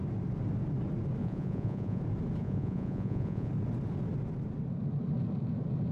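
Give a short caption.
Boeing 777-200ER cabin noise in cruise: a steady, loud, low rushing drone of airflow and engines.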